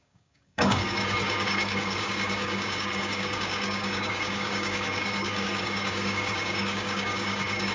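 Metal lathe switched on about half a second in, then running steadily, its motor and headstock gearing giving a constant hum with a whine as it spins a workpiece on a mandrel in the chuck.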